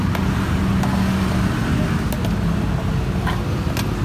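Steady low rumble of road traffic, with a few sharp clicks of a metal spoon against plastic cups and tubs as red beans are scooped.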